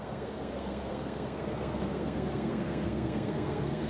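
A fish scaler scraping scales off a whole salmon's skin, a dense scratchy noise over a steady low machine hum that sets in just after the start.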